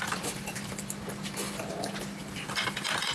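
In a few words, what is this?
tableware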